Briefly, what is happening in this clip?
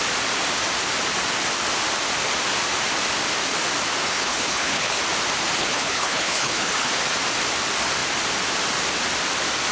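Steady rush of river water pouring over a stepped weir and churning in the white water below.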